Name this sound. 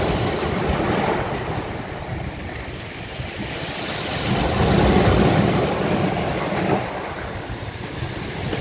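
ocean waves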